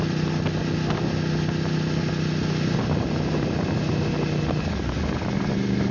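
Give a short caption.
2013 Yamaha R1's crossplane inline-four engine running through an exhaust fitted with an A&R Motorsports baffle kit, heard from the rider's seat while cruising at a steady speed in third gear. The engine note holds steady.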